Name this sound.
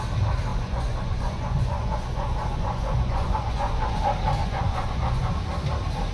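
fairground ride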